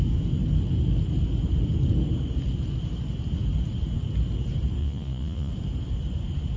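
Heavy rain falling, heard as a dense, unevenly flickering low noise, with a steady high-pitched tone running above it.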